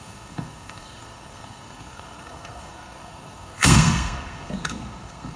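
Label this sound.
nail gun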